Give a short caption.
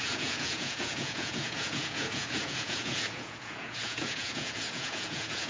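Rapid back-and-forth scratchy rubbing of a small abrasive pad on a painted steel truck fender, wearing through the top coat to bring the darker layer beneath through.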